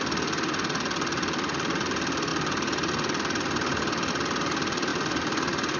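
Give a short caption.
Film projector running steadily, a continuous mechanical whir with no pauses, accompanying silent home-movie film.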